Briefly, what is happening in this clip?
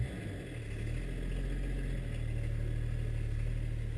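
BMW 325tds's 2.5-litre straight-six turbodiesel idling through a newly fitted rear silencer, heard from right beside the tailpipe.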